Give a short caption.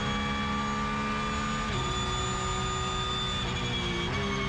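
Porsche 911 GT3 Cup (992) race car's flat-six engine heard from inside the cockpit at racing speed. The note falls as the car slows for a corner.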